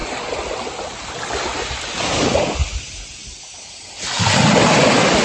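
Small waves lapping and washing onto a sandy shore of a calm sea. The wash drops away suddenly about two and a half seconds in and comes back louder about a second and a half later.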